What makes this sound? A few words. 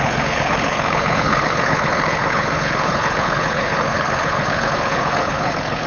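tractor engine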